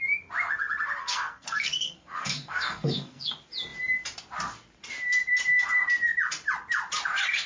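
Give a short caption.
White-rumped shama singing: a long run of varied whistled phrases with looping, rising and falling notes, mixed with sharp clicks and harsh notes, broken by a couple of brief pauses.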